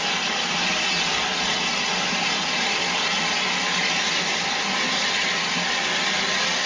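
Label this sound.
steam locomotive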